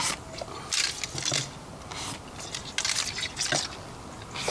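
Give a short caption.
A wooden bow being shot.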